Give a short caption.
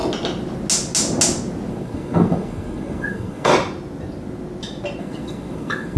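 Kitchen clatter of pots, pans and dishes.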